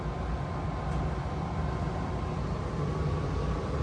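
A 95% high-efficiency mobile home gas furnace running with its burner lit and its blower fan just kicked on: a steady rush of moving air with a faint hum.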